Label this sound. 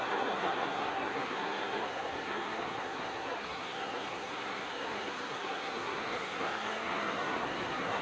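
river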